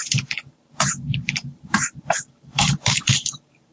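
Computer keyboard keys tapped in a quick, irregular run of clicks that stops about three and a half seconds in.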